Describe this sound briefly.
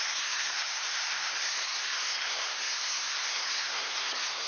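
Steady rush and crackle of wind on a motorcycle-mounted camera's microphone at road speed, with no engine note standing out.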